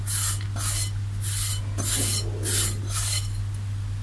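A hand scraping sticky bread dough, flour mixed with cold water, out of a glass bowl: about six quick rubbing strokes in a row, stopping a second before the end.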